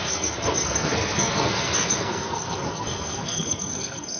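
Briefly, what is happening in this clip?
A tram passing at close range, its wheels rumbling and clattering on the rails with a high-pitched wheel squeal.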